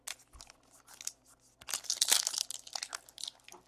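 Foil wrapper of a trading-card pack crinkling and tearing as it is opened by hand. A few scattered crackles come first, then a denser run of crinkling about two seconds in, and one sharp crackle near the end.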